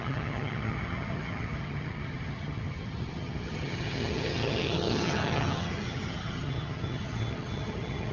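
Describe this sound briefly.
Road traffic on a busy avenue: several vehicles pass one after another, each swelling and fading, over a low steady engine hum that comes and goes.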